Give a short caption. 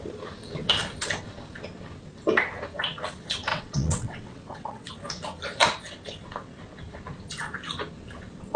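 Close-miked eating of a block of frozen red drink: sharp icy crunches and bites.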